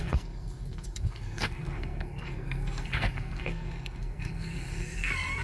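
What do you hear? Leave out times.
Low steady engine hum heard inside a car cabin.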